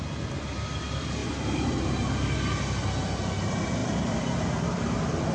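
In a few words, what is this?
traffic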